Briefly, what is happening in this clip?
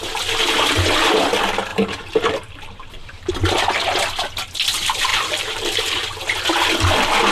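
Chickens clucking and calling.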